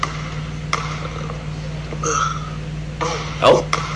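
A basketball bouncing twice on an indoor court floor, two sharp knocks in the first second, over a steady low hum. A short, loud vocal burst comes near the end.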